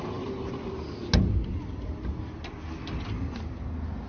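Steel swing-gate leaf being pushed shut by hand, with one loud metallic clank about a second in as it closes, then a few lighter knocks.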